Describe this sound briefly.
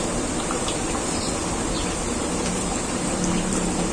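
Lauki kofta balls deep-frying in hot oil in a kadhai: a steady sizzle with scattered faint crackles and pops.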